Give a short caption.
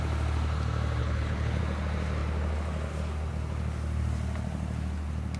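Motor boat's engine running steadily under way, a low drone, with water washing along the hull.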